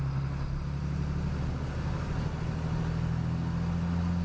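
Cummins 8.3 inline-six turbo diesel of a loaded straight truck pulling under load, heard inside the cab as a steady low drone while the turbo builds boost to about 27 PSI.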